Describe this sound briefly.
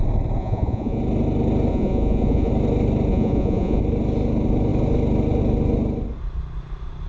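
Small wooden motorboat's engine running steadily and loudly.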